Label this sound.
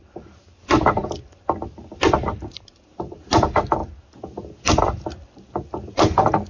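machete chopping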